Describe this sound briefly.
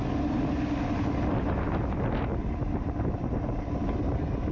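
Crab boat's engine running steadily with a constant hum, wind blowing over the microphone, and a few brief knocks.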